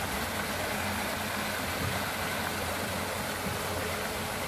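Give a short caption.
Solar-powered paddlewheel aerator running steadily: its eight-blade paddlewheels churn and splash the pond water, over a faint steady hum from the brushless DC motor drive.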